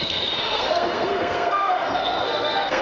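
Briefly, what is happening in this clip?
Live basketball game sound in a large gym: a ball bouncing on the court, sneakers squeaking in several short high squeals, and players and spectators talking.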